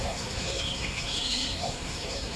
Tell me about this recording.
RSPB Fowlmere nature reserve. Cuckoo, wood pigeons and other birds join the evening chorus accompanied by the light rustling of the wind in the trees and distant cars in the distance. Zoom F1 and Zoom XYH-6 Stereo capsule to record.